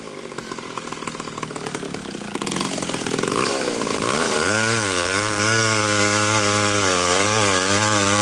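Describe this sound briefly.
Chainsaw engine running at speed, its pitch wavering.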